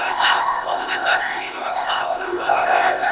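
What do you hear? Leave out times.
A crowd of press photographers calling out and talking over one another, many voices overlapping without a break, to draw the posing subjects' attention.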